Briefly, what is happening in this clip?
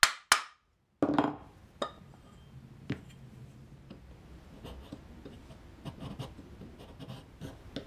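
A chisel and a thin blade scraping and paring the wooden body of a Japanese hand plane, giving scattered light scrapes and clicks.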